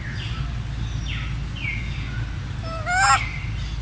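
A loud, short animal call that rises in pitch about three seconds in, after a few faint high chirps, over a steady low rumble.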